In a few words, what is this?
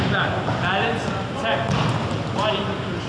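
soccer ball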